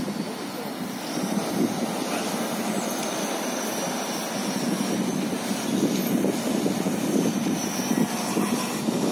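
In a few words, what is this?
excavator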